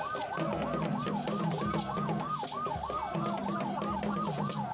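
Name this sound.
siren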